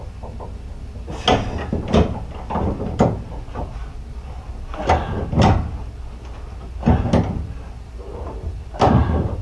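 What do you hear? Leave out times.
Pipe wrench clanking and scraping on a threaded heating pipe as a fitting is unscrewed, with irregular metal knocks and rattles. The pipe is being disconnected so it can be capped off.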